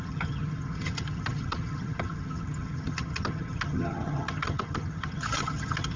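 Scattered light clicks and knocks of gear being handled aboard a small fishing boat over a steady low rumble, with a brief murmur about three and a half seconds in.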